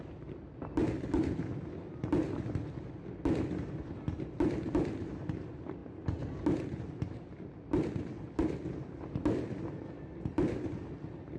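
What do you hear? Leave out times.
Aerial fireworks launching and bursting in a steady barrage.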